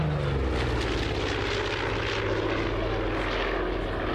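Douglas A-26B Invader's twin Pratt & Whitney R-2800 radial engines and propellers on a fast, close pass, the engine note dropping in pitch as it goes by at the start, then running steadily as the aircraft banks and climbs away.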